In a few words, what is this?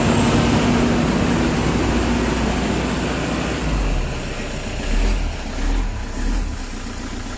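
truck engine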